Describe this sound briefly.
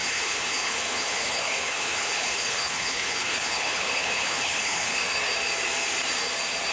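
Hoover React Powered Reach Premier cordless stick vacuum running steadily as it is pushed across a hard floor: an even rush of air with a steady high whine from the motor.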